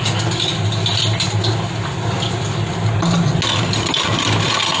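Dishes and utensils clinking and clattering against each other during hand dishwashing at a sink, with scattered sharp clicks that grow busier from about three seconds in, over a low steady hum.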